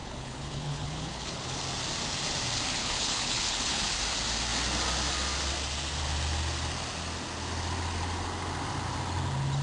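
MAN GN03 articulated diesel city bus pulling away from the stop and driving past, its engine droning low. Tyre hiss on the wet road swells to a peak about four seconds in, then fades as the bus draws away.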